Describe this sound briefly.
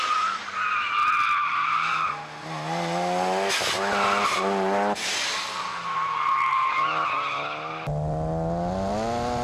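Mazda RX-7 race car's rotary engine revving hard through the gears, its pitch climbing and dropping back at each shift.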